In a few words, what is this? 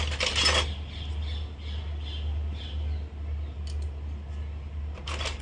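metal utensils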